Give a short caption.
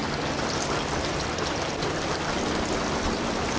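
Floured chicken pieces deep-frying in hot oil in an aluminium pot over a wood fire: a steady sizzle.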